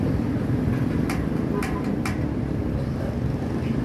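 Steady rumble of road traffic. Three quick light metallic clicks come about a second in, and another comes near the end, from bicycle hub and sealed-bearing parts being handled.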